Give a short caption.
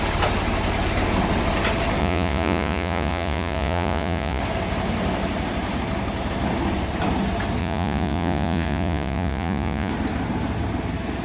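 Fiat 480 tractor's three-cylinder diesel engine running as the tractor drives off, steady throughout.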